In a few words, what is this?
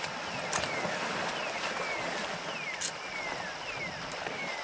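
elephant splashing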